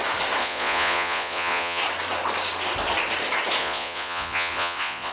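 Audience applauding: many people in a room clapping steadily at the end of a performance.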